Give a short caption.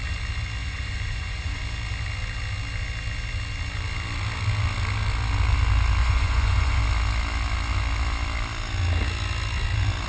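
Paracell V2.5 electric paramotor in flight: the electric motor and spinning propeller hum steadily under heavy wind rumble on the microphone.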